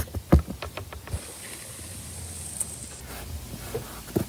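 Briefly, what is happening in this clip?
Paint marker tip rubbing and scraping across a rough wall in short, irregular strokes, with scattered sharp clicks.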